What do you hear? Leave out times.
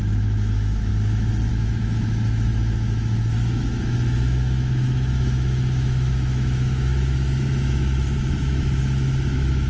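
Motorboat engine running under way.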